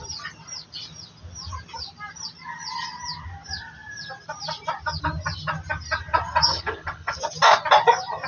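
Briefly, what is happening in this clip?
Chickens clucking in a run of quick repeated calls.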